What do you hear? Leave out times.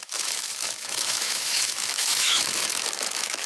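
Plastic mailer bag crinkling as a kit in clear plastic wrap is pulled out of it.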